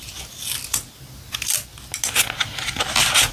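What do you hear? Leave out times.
Close-up paper and stationery handling for diary decorating: many sharp clicks and taps.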